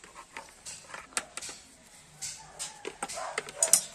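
Metal spoon scooping and pressing thick ground cacao-and-rice paste in a plastic bowl, giving scattered short clicks and scrapes, a few more of them close together near the end.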